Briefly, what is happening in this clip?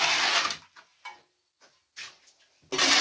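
A shovel scraping and scooping wet sludge off the steel bottom of a narrowboat's hull.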